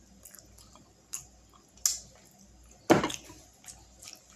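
Close-miked chewing of sauce-covered chicken wing meat: soft wet smacks and clicks of the mouth, with a louder burst about three seconds in.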